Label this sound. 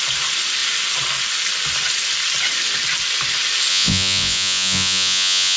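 frying pan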